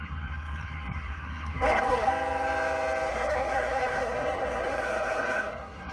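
BNSF diesel locomotive's air horn sounding one long blast of about four seconds, a chord of steady tones, for the grade crossing it is approaching. Beneath it runs the low rumble of the train's engines and wheels.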